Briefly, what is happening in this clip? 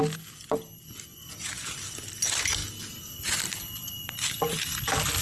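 Irregular light clinks, clicks and knocks, scattered unevenly, as gear is handled while wet rubber slabs are made ready for weighing.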